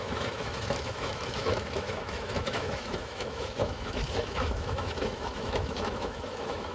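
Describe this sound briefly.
HELIX Neptune screw-propelled amphibious robot driving on its rotating screw pontoons: a steady motor and drive whine with dense crunching and crackling as the screws churn through wet gravel and mud.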